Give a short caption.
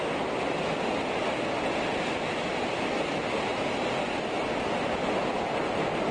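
Heavy typhoon rain and strong wind making a steady, loud rushing noise.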